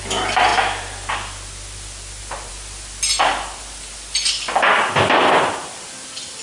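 Small hardware being handled while a light pod and its mounting bracket are assembled by hand: scattered clicks and knocks of bolts, washers and parts, the loudest two about four and a half and five and a half seconds in. A low steady hum under it fades out a little past halfway.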